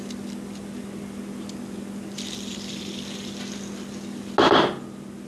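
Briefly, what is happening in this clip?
A fidget spinner spinning, a fine rapid ticking whir.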